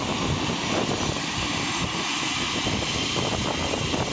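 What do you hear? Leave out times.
Eurocopter EC120 helicopter running on the ground with its main rotor turning: a dense, steady rotor and turbine noise with a high turbine whine that climbs slowly in pitch, as the engine spools up.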